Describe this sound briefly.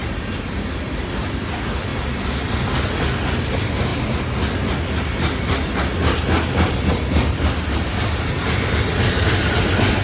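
Freight train of loaded-or-empty coal hopper cars rolling past, wheels clicking steadily over rail joints under a continuous rumble.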